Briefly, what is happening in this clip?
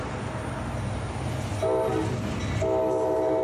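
Amtrak Coast Starlight approaching behind GE P42 diesel locomotives.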